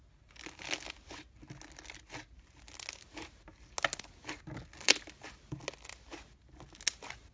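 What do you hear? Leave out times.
Thick slime pressed by hand through badminton racket strings: dense sticky crackling and popping, with sharper pops now and then.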